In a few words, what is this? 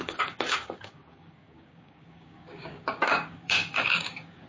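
spoon and bowl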